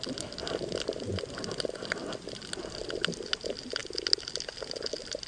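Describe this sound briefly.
Underwater reef ambience: a continuous dense crackle of tiny clicks, typical of snapping shrimp, over a low watery murmur.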